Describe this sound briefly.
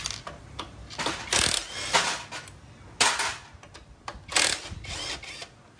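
Cordless impact wrench fired in several short bursts to loosen bolts on a motorcycle under disassembly, with short metal clicks and clinks between the bursts.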